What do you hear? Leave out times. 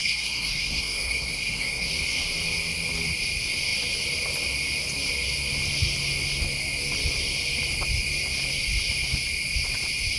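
Steady chorus of night insects, crickets, chirring in several high-pitched bands.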